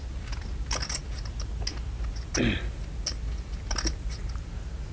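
Poker chips clicking now and then as players handle their stacks, over a low steady hum.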